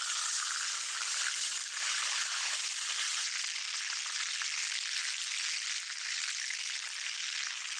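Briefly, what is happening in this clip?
Pork steaks frying in fat in a black pan over an open fire: a dense, steady sizzle and spatter.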